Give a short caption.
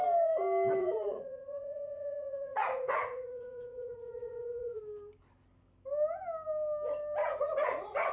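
A woman and a black German Shepherd howling together: a run of long howls, each sliding slowly down in pitch, with short breaks between them and two voices overlapping at times.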